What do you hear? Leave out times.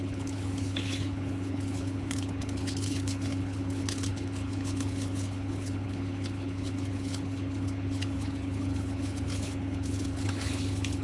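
Satin ribbon rustling and crinkling softly as it is looped and folded by hand, with light ticks, over a steady low hum.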